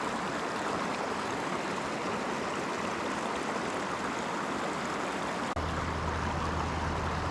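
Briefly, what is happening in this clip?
Steady rushing outdoor noise.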